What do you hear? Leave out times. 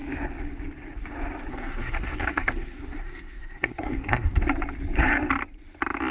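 Water rushing and splashing along the hull of a sailboat heeled and moving fast, with spray at the bow.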